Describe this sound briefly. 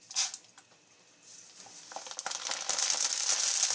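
Macaroni deep-frying in hot oil in a pan.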